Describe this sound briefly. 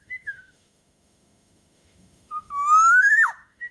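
Black-naped oriole (kepodang) calling.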